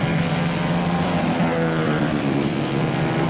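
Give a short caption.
Several racing kart engines running together, each note rising under acceleration and falling off, so the pitch keeps swelling and dropping as the karts pass.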